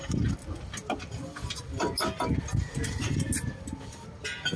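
A front brake disc rotor being worked loose and pulled off its wheel hub: a series of metallic knocks and clinks, loudest about two seconds in.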